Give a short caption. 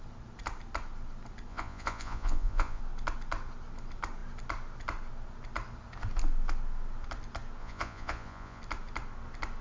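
A pen stylus tapping and scratching on a drawing tablet as handwritten letters are put down stroke by stroke.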